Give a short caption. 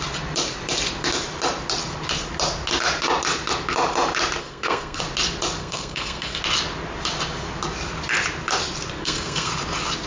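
Metal spoon scraping and tapping against a small pot while scooping out crème fraîche.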